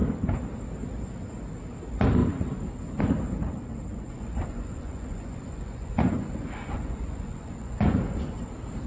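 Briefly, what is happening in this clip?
Aerial firework shells exploding.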